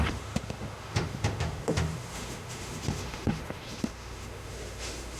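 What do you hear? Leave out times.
Handling noise from a phone against a wooden surface.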